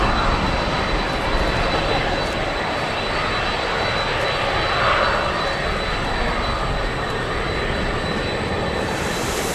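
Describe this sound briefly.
Jet airliners on landing approach: a steady rushing jet-engine noise.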